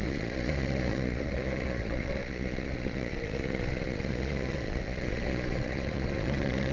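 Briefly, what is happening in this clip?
Kart engine running hard, heard from the kart's onboard camera, its pitch rising and falling with the throttle through the corners over a heavy rush of wind and road noise.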